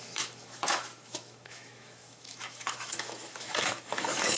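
Handling sounds at a workbench: a few light knocks and taps as a small chainsaw carburetor is handled and wiped, then a burst of clattering and rustling close by near the end.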